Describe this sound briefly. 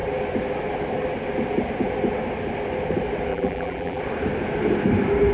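Yokohama Blue Line 3000A subway train running through a tunnel, heard from inside the car.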